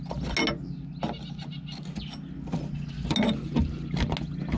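Scattered metallic clicks and clinks of a wrench working a hydraulic fitting nut loose on a grader's cylinder line, with two louder clanks, one about half a second in and one past three seconds.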